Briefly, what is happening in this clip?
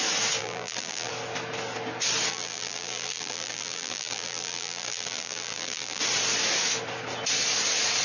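Compressed-air paint spray gun hissing as it sprays primer, switching on and off in long and short bursts as the trigger is pulled and released. A steady low hum runs underneath.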